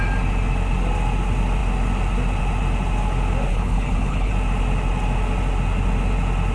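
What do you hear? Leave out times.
Hyundai wheel excavator's diesel engine idling steadily.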